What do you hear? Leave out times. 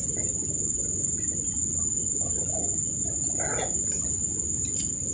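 A steady high-pitched drone of insects, such as crickets or cicadas, in tropical forest undergrowth.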